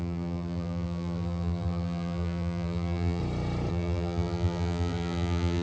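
Small gasoline engine running steadily at a constant speed, a low even hum.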